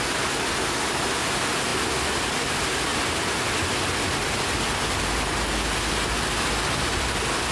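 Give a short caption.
Steady rushing of a waterfall and white water tumbling over boulders in a rocky stream.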